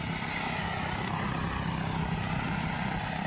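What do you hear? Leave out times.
Helicopter hovering close by, its rotor and engine running steadily.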